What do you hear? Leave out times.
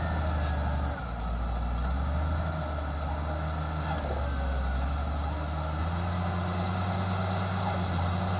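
Diesel engine of a small crawler bulldozer running steadily while its raised blade pushes against a tree trunk.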